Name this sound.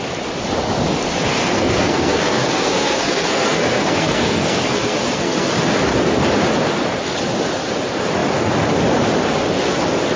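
ocean waves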